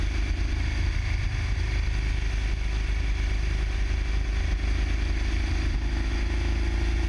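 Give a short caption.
Motorcycle engine running under way, with a heavy low rumble of wind and road noise, as heard from a camera mounted on the bike.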